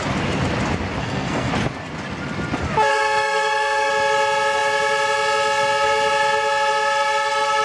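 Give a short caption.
Passenger train rolling behind a CFR Class 69 locomotive.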